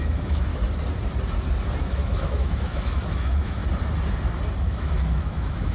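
Freight train of boxcars and tank cars rolling past on the track, a steady rumble of wheels on rail with faint clicks about once a second.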